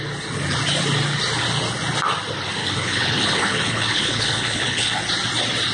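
Steady hiss in the background, with one sharp metallic clink about two seconds in: a steel ladle knocking against a stainless-steel pot.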